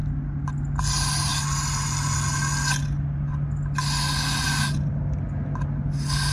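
Water hissing through the partly opened ball valve of a pool-plumbing pressure-test rig as the line fills and pressurises toward 15 PSI. The hiss, with a faint whistle in it, comes and goes in stretches of one to two seconds over a steady low hum.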